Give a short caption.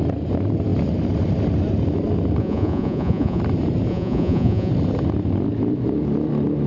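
Motorcycle engines running at low speed, the camera bike's engine loud and steady.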